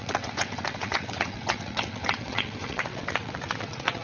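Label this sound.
applause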